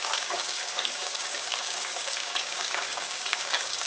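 Breaded flounder fillets frying in shallow oil in a square pan: a steady sizzle with many small crackling pops.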